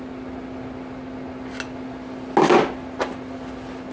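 A screwdriver set down on the metal test stand: one short metallic clatter about two and a half seconds in, with a faint click before and after it, over a steady hum.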